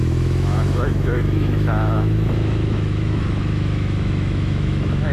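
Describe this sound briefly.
Motorcycle engine running under way at road speed, its pitch rising and falling several times as the bike speeds up and slows.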